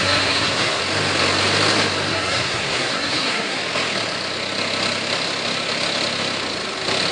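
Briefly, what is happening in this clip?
Toyota 3.5-ton forklift engine running, its pitch stepping up and down as it drives and works the bale clamp and mast.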